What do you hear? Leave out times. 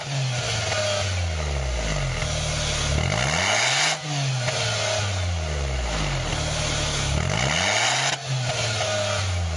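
Nissan Note with an Impul aftermarket exhaust, heard at the tailpipe.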